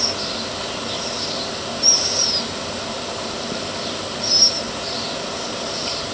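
A bird's short, high chirp, repeated four times at an even pace of about one every two and a half seconds, over a steady background hiss.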